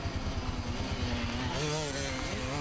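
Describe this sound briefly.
Small youth dirt bike engines.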